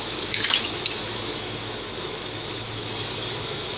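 Steady sizzle of meat and tomato masala frying in a pressure-cooker pot as yogurt is tipped and scraped in from a bowl. A spoon clinks against the bowl a little under a second in and again near the end.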